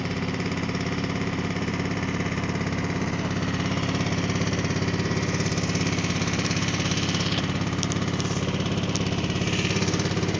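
Small petrol engine driving a boat, running steadily at a constant speed.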